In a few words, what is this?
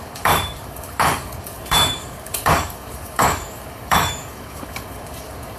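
hammer on anvil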